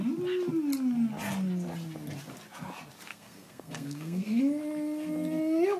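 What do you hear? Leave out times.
Three long, drawn-out vocal calls sliding in pitch. The first falls.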